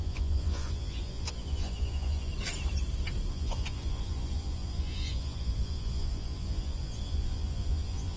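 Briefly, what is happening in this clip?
Outdoor ambience: an uneven low rumble of wind on the microphone under a steady high-pitched insect drone. Short rising bird chirps and a few sharp clicks break in here and there.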